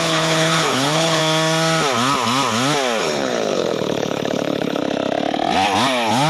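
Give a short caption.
Small two-stroke petrol chainsaw at full throttle cutting into a tree trunk, its pitch dipping again and again as the chain bogs in the cut.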